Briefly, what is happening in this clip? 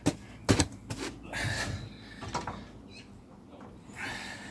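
Trolley jack being worked by its long handle to bring the car's weight down on the tyre.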